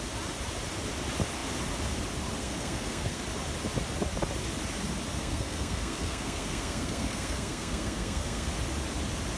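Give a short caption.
Athirappilly Falls, a large waterfall, pouring over a rock face onto boulders: a steady, unbroken rushing of water heard close to its base.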